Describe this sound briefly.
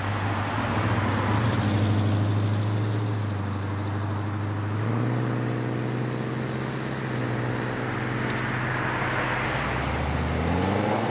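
Car engines driving off one after another: an engine rumbling and pulling away.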